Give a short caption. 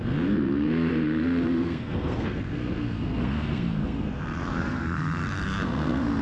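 Motocross bike engine heard from the rider's helmet, revving up and dropping again over and over as the throttle is worked around the track.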